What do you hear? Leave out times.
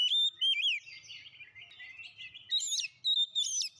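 Oriental magpie-robin singing: loud, varied phrases of whistles and chirps, some ending in sharp downward-swooping notes, broken by short pauses.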